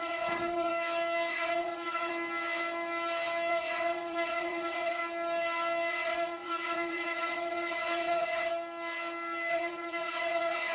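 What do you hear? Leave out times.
Multi-spindle CNC wood carving machine running, its router spindles giving a steady high whine while the cutters carve the wooden blanks, with a rough hiss of cutting underneath.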